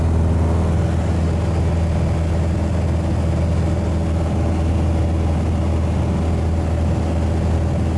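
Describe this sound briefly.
Piper PA-28 Cadet's four-cylinder Lycoming O-320 engine and propeller droning steadily at cruise power, heard inside the cabin. The low hum and its overtones stay even throughout.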